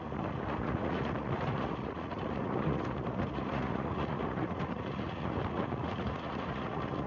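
Wind buffeting the microphone of a camera on a moving motorbike: a steady, dense rush of wind noise, with the bike's running and road noise beneath it.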